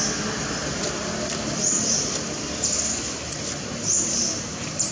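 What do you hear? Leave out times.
Outdoor ambience.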